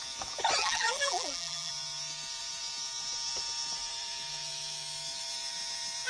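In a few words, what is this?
electric clipper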